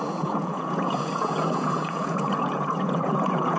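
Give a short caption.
Scuba diver breathing through a regulator, heard underwater through the camera.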